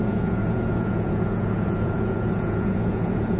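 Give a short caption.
John Deere T670i combine harvester running steadily while cutting wheat: a constant low engine hum with a high whine that comes and goes.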